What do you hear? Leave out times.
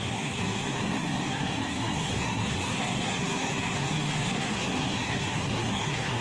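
Malkit combine harvester running steadily at working speed while its unloading auger discharges threshed rice, with a tractor engine running alongside. The sound is a continuous, even machine noise.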